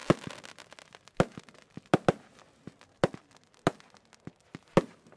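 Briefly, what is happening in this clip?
Fireworks.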